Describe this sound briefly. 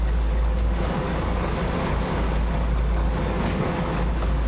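Sportfishing boat's engine running steadily under wind buffeting the microphone and the wash of the sea.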